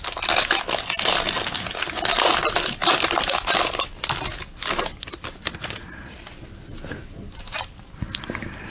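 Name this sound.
card pack wrapper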